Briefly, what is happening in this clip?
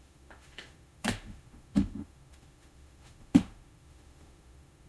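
Trading cards and their plastic holders being handled and set down on a tabletop: about seven sharp taps at uneven intervals.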